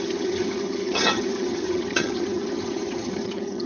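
Sliced onions sizzling in hot oil in an aluminium pot while a metal ladle stirs them, with the ladle clinking against the pot twice, about a second and about two seconds in, over a steady low hum.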